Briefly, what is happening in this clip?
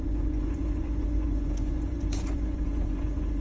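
Saucepan of noodles bubbling at a boil, with soft pops and a few faint clicks over a steady low hum.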